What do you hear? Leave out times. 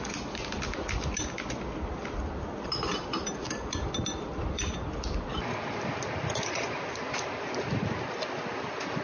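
Metal chopsticks and a spoon clinking and scraping against a ceramic bowl while eating.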